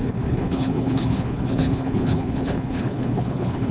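Felt-tip marker writing on paper, a run of short scratchy strokes as words are lettered by hand.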